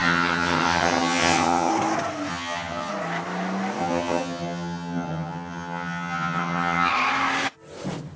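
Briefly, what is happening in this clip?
BMW E36 engine revving up and down repeatedly as the car drifts.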